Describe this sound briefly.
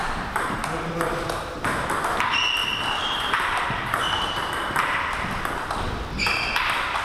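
Table tennis ball clicking off rubber paddles and the table in repeated rallies, with irregular gaps between points.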